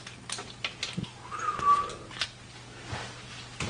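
Scattered light knocks and taps of a sandwich being put together on a kitchen counter, with a brief high tone about halfway through.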